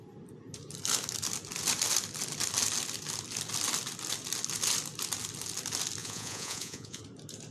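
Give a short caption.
Crinkling and rustling from potted plants and their wrapping being handled close to the microphone, in two spells.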